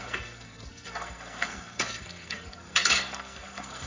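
Silicone spatula stirring a thick chicken and paneer curry in a stainless steel pot, a series of short scraping strokes with the loudest about three seconds in, while the gravy sizzles in freshly added ghee over the flame.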